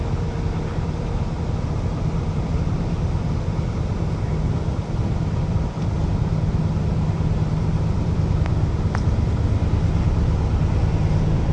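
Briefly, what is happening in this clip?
Heavy diesel engines running steadily: a truck-mounted crane's engine as it holds a suspended container.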